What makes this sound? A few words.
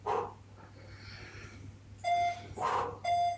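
breathing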